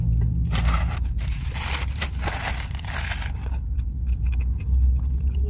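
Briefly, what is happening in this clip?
A person biting into and chewing a burger on a sesame seed bun, with irregular crunching and smacking mouth noises, over a steady low hum.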